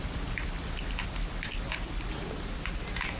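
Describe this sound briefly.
Hot glue gun being squeezed along a canvas: scattered small clicks and crackles over a steady low hum.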